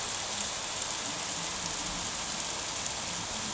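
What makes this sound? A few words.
rain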